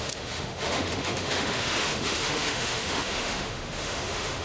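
Heavy rain beating on a car's roof and windows, heard from inside the cabin with wind noise: a dense steady wash of noise dotted with many small sharp hits.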